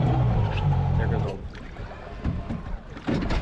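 Indistinct voices, about a second long early on and briefly again near the end.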